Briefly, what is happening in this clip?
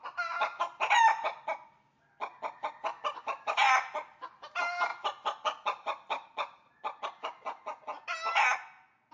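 Chicken clucking: repeated runs of quick clucks, each ending in a louder drawn-out squawk, about seven runs in all.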